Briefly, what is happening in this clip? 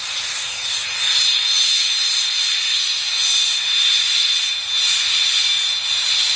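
Jet engine of an F-35B Lightning running loud, with a high-pitched whine over the roar.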